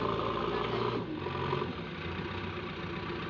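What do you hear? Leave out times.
JCB 3DX Eco backhoe loader's diesel engine working under load, its pitch rising and falling several times as the machine pushes its loader bucket through deep soft compost it is stuck in.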